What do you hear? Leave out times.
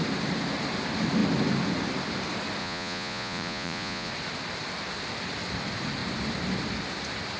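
Steady rain hissing down during a thunderstorm.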